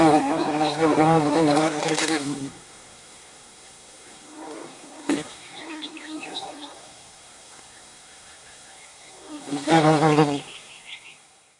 Bumblebees are on the trot ! They work hard in hawthorn.
Bédouès, France, 29 April